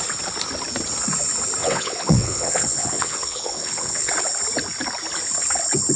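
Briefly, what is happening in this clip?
Wooden dugout-style canoes being paddled: irregular paddle strokes dipping and splashing in the water.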